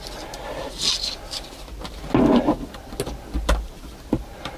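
Handling noise from a plastic laptop-style battery charger brick being picked up and moved on the workbench: a few scattered clicks and knocks, the loudest a sharp clunk a little over two seconds in, with a brief rustle before it.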